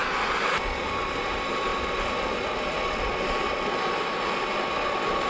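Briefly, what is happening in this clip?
Hose-fed oxy-fuel gas torch burning with a steady hiss and a thin, steady whistle.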